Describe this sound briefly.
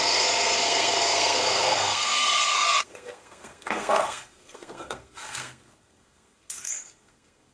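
Benchtop milling machine's end mill cutting a hot-rolled steel block.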